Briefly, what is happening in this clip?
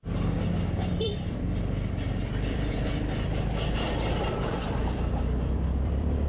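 Small motorbike's engine running under load up a steep climb, with a steady rushing noise.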